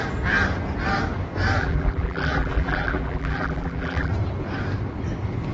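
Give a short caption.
A bird calling repeatedly.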